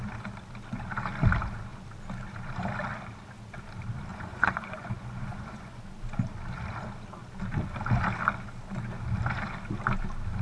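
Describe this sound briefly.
Water rushing along the hull of a narrow sprint racing boat moving at speed over a steady low rush.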